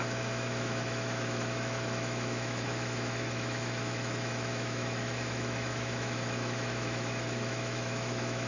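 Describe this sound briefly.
Hot air rework station running steadily, a constant rush of air with a low electrical hum, while it heats a phone circuit board to solder a replacement microphone.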